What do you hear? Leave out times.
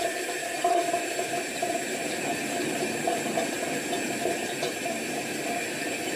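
Tap water running steadily into a bathroom sink.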